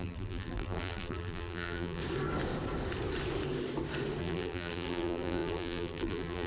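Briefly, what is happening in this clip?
Strong, gusty wind buffeting the microphone: a steady low rumble.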